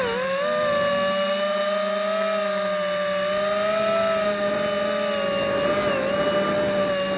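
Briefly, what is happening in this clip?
Motors and propellers of an FPV250 racing quadcopter whining in flight, heard from a camera mounted on the frame.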